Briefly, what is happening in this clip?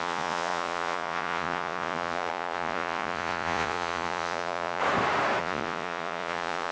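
Road traffic passing over the bridge: the tyre and engine noise of cars and a truck swells and fades several times.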